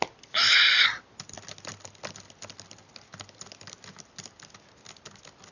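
Typing on a computer keyboard: quick, irregular key clicks. About half a second in there is a short, loud burst of noise.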